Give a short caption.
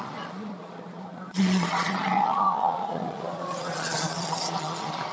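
Racing vans' engines running hard, with tyres skidding and squealing on the track.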